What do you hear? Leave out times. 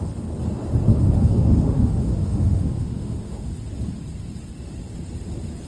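Close thunder over steady rain.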